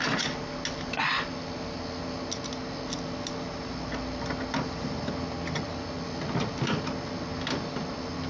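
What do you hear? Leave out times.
Hands handling metal and plastic parts inside a TV chassis while lining up and screwing in a part: scattered light clicks, taps and short scrapes.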